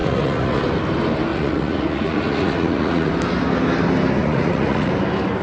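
A steady mechanical drone with a low hum, unchanging throughout.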